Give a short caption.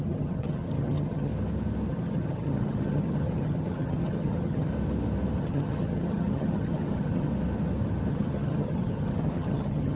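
Steady cabin noise of an Airbus A319 airliner in flight above the clouds: a loud, even drone of engines and airflow, with a faint steady whine running through it.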